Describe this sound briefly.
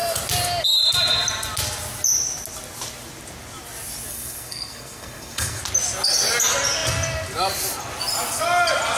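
Volleyball rally in a reverberant school gym.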